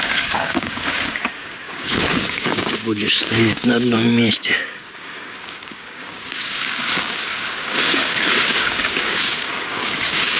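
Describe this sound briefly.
Dry grass rustling and crackling as it is parted and pushed aside by hand.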